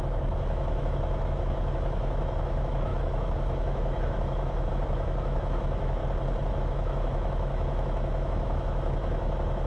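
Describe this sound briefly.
City bus engine running, a loud, steady low drone heard from inside the passenger cabin.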